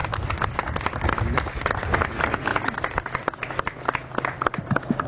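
A crowd applauding, dense hand-clapping that thins out near the end.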